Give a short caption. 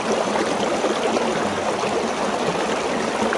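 Flowing water making a steady, even rush.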